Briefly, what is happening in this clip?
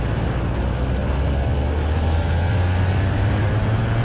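A motor vehicle's engine running under load.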